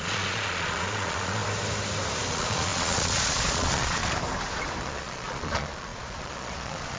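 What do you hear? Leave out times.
A 4x4's engine running under load.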